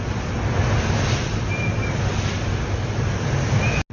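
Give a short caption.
Storm wind buffeting a phone microphone over a steady rush of water, with a deep rumble.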